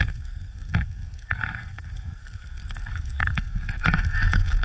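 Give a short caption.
Skis hissing through deep powder snow with wind rushing on the microphone, swelling and fading with each run of turns, scattered with sharp clicks and knocks.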